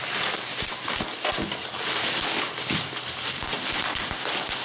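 Bubble wrap being ripped off and crumpled, an irregular run of crinkling and crackling.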